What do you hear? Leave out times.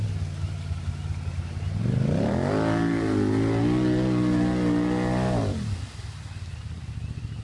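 Can-Am Maverick side-by-side's Rotax V-twin with a Two Brothers exhaust, revving hard in surges as it pulls through mud.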